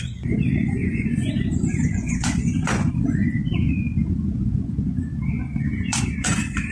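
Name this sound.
sword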